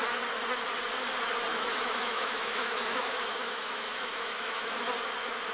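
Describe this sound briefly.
Rainforest insects: a steady buzzing drone that keeps going without a break.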